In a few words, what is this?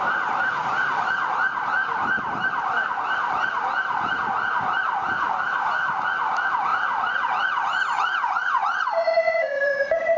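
police siren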